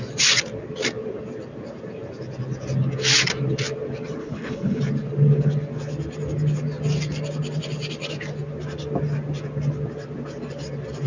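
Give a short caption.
Handwriting on paper: faint, scattered scratching strokes of a writing tool.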